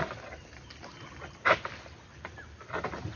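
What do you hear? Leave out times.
Long-pole pruning sickle scraping and hacking at a dry oil-palm frond in about five separate strokes, with a faint steady high-pitched hum behind.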